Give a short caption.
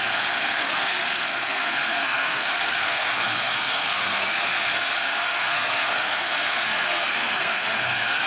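Steam locomotive letting off a loud, steady hiss of escaping steam.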